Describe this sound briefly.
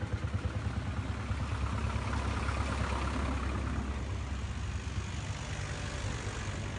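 Vintage tractor engines running as a procession of old tractors drives past one after another.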